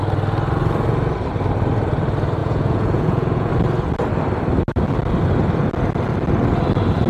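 Motorcycle engine running steadily while being ridden along a road, with a continuous low rumble and road noise, briefly dipping about four and a half seconds in.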